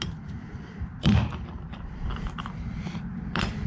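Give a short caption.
Claw hammer striking a small piece of a broken Bluetooth speaker on concrete.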